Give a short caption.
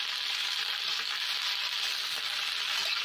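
Sawi manis (choy sum) greens sizzling as they are stir-fried in a hot wok, with a steady hiss. A metal spatula scrapes and turns them against the pan, with a few light taps.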